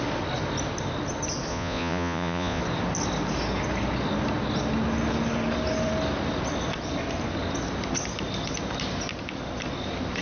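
Birds chirping: many short, high-pitched notes sliding down in pitch, coming thick and fast at first and thinning out, with a run of sharp clicks in the second half.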